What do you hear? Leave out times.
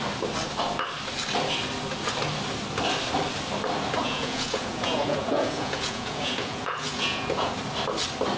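Papaya salad being mixed and pounded in a mortar: irregular knocks and scraping of the pestle and spoon over a steady hiss.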